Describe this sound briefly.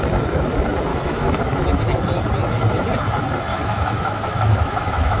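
Heavy diesel earthmoving machinery running at work: a low diesel engine drone with a wavering higher whine above it and a metallic rattle throughout.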